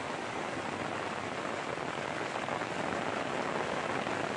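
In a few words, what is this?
rain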